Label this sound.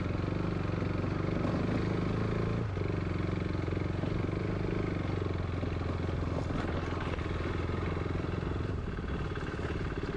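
motorcycle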